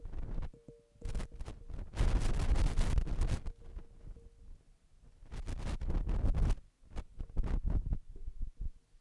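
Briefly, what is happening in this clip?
Microphone handling noise: knocks, bumps and rubbing as a corded microphone is picked up, moved and passed around, with two longer stretches of scraping and rustling against the mic. A faint steady hum runs underneath.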